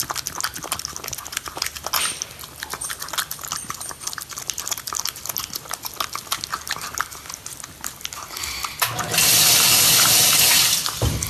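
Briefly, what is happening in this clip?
Raccoon eating apple sauce: a steady run of small wet clicks and smacks from its mouth as it licks and chews.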